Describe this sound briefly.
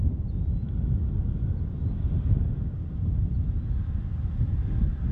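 Thunderstorm wind buffeting the microphone in a steady low rumble.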